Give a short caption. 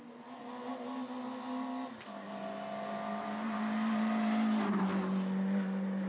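Hillclimb competition car engines running hard under acceleration, the pitch rising and falling with revs and gear changes.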